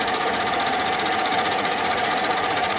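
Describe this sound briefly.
Super 8 film projector running: the steady mechanical whir and rattle of its motor and film-advance mechanism.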